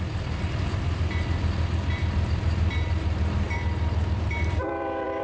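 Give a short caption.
GE ES40DC diesel locomotive sounding its horn in two long blasts, over the low rumble of its engine.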